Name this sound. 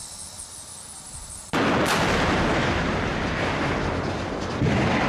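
explosion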